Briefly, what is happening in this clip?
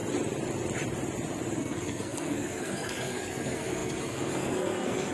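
Steady street traffic noise, a continuous hum of passing vehicles with no single event standing out.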